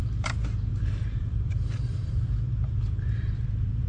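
Small screwdriver prying and clicking at the plastic fuel-line clips on a diesel fuel filter: one sharp click about half a second in, then a few fainter ones. A steady low rumble runs underneath.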